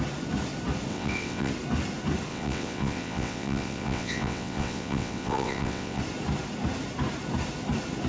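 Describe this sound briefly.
Treadmill in use: the motor and moving belt give a steady hum and hiss, and feet strike the deck in an even, repeating rhythm of footfalls.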